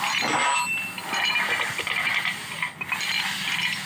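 Quick runs of metallic clicking and clinking from hand tools working on the crankshaft and connecting-rod cap bolts of a Maruti Suzuki Eeco engine, after a brief rush of noise about half a second in.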